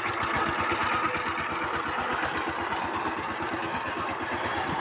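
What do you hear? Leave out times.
Single-cylinder diesel engine of a two-wheel power tiller being started by hand.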